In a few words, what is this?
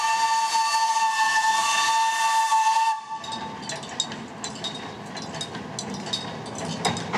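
train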